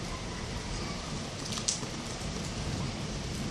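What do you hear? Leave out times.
Steady rain falling, with thunder rumbling.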